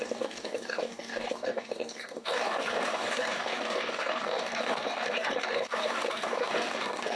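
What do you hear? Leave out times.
Running water splashing over hair at a head-spa wash basin.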